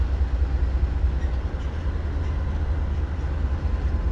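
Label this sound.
freight train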